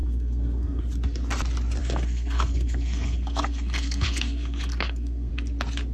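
Glossy sticker sheet crinkling and crackling as it is handled and a sticker is peeled off its backing with metal tweezers, with a few sharp clicks mixed in. The crackling starts about a second in and dies down to scattered clicks near the end.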